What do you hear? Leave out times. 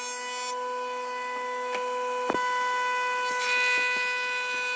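Woodworking power saw running with a steady high whine while cutting wood.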